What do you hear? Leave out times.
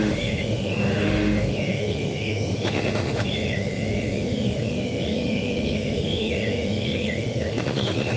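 Steady buzzing drone with higher-pitched harmonics from the Casting Solutions foundry's machinery running, a sound likened to tornado sirens. Scattered chirps run through it, with a few sharp clicks from wifi interference in the recording.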